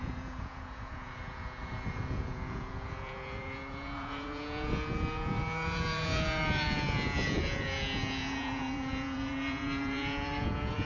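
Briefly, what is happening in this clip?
MVVS 26cc single-cylinder two-stroke petrol engine of a radio-control P-47D Thunderbolt model plane running in flight. Its pitch rises and falls several times as the plane flies around.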